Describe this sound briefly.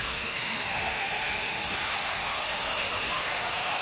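Two-stroke Leopard kart engines running at high revs, several at once, their pitches wavering up and down as the karts accelerate and lift off through the corners.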